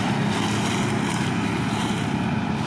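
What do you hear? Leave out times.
Steady outdoor background noise with a low rumble, broken by four short bursts of high hiss.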